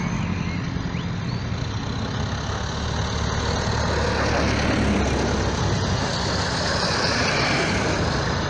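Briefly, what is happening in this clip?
A procession of old tractors and a Land Rover driving past one after another on a lane, their engines running steadily and swelling and fading as each goes by.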